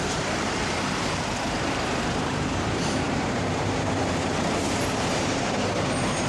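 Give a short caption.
Steady road traffic noise, with a car engine running close by.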